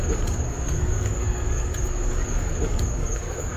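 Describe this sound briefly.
Insects trilling without a break, one steady high-pitched tone, over a low rumble.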